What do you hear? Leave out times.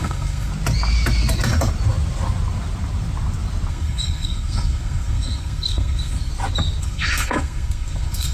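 A canvas tent being pitched: scattered sharp clicks and knocks from the tent poles and the handled canvas, with rustling between them. Short bird chirps come and go in the background.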